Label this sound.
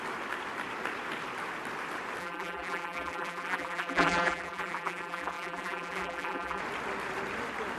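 applause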